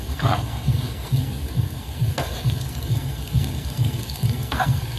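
Wet squishing of sauced spaghetti being lifted and tossed with plastic serving spoons in a plastic bowl, with a sharp click about two and a half seconds in. A low thumping beat about twice a second runs underneath.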